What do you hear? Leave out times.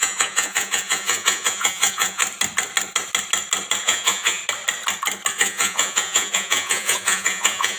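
Fork beating eggs in a ceramic bowl.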